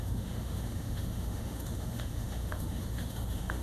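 Cat licking food off a fingertip: a few faint, irregular wet tongue clicks over a steady low background hum.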